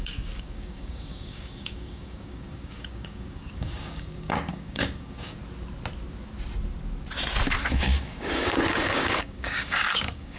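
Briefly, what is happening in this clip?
Hands handling a sketchbook and art supplies on a desk: paper rustling, a couple of sharp clicks as colored pencils are laid down, and bursts of rustling and scraping as the pencil and paint tube are picked up.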